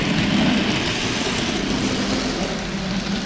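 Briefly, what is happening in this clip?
Model Stephenson's Rocket train running on the layout track: the small electric motor whirring steadily with the wheels rolling over the rails.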